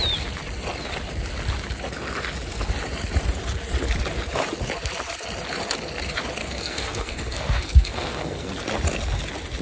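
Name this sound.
footsteps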